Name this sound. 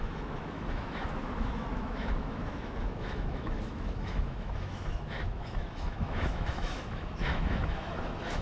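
footsteps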